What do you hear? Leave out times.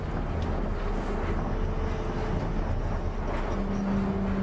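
Osaka Metro 200 series New Tram, a rubber-tyred automated guideway train, running between stations at steady speed.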